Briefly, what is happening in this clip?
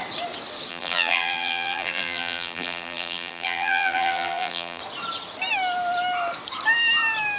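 Cats in a wire-mesh enclosure meowing.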